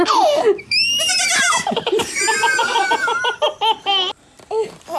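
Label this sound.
baby laughter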